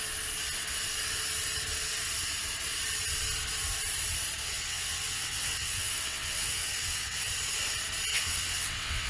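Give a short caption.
Gravity-feed spray gun hissing as it sprays clear coat onto a car door.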